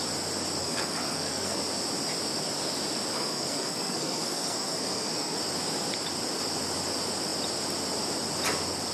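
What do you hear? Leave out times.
A dense chorus of field insects singing: a steady, high-pitched, unbroken drone, with a few faint short clicks here and there.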